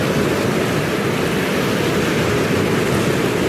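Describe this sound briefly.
Sea surf breaking over rocks and washing onto a stony shore.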